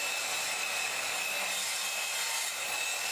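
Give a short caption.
Parkside 2000 W sliding mitre saw cutting, with the motor's steady high whine under the noise of the blade in the wood.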